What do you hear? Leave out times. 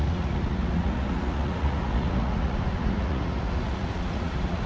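Steady road traffic noise with a heavy diesel truck engine running.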